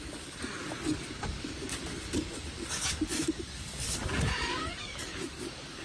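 Knife shaving and cutting into pumpkin flesh: soft scrapes and a few small knocks. A brief, faint high wavering sound comes about four and a half seconds in.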